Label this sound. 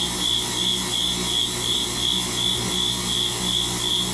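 pulsing noise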